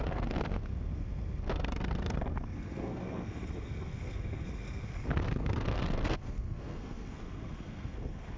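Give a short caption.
Wind buffeting the microphone on a moving motorcycle, with the engine and road noise underneath; the gusts swell louder several times.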